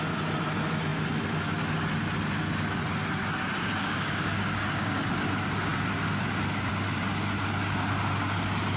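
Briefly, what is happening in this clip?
WD102PRO rice combine harvester running steadily while cutting and threshing rice, its engine and threshing machinery making a continuous hum.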